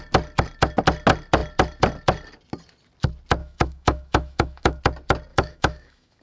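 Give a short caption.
Steel cleaver chopping rapidly on a thick round wooden chopping block, mincing garlic and roasted red chilies.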